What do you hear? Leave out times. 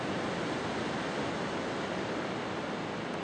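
Ocean surf: a steady, even rush of waves with no distinct breaks.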